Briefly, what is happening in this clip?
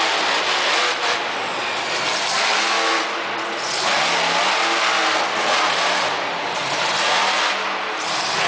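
Monster truck engine revving hard and continuously, its pitch rising and falling again and again as the truck accelerates, wheelies and turns, loud inside an indoor arena.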